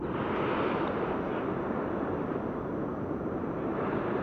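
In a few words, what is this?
waterfall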